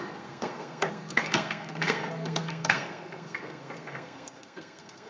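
CNC punching and forming machine for clip making running, its punches and forming slides striking the metal strip in a quick, irregular series of sharp metallic clacks and clinks over a low machine hum.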